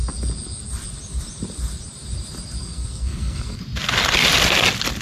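A steady high insect drone that cuts off about three and a half seconds in, then dry fallen leaves rustling and crackling loudly under a gloved hand reaching into the leaf litter, followed by a few lighter crackles.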